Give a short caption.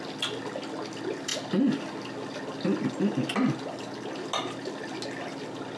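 Scattered clicks of a fork against a plate.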